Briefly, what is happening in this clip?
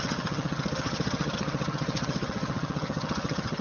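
Small engine-driven water pump feeding a high banker, running steadily, with water washing through and a few sharp clatters.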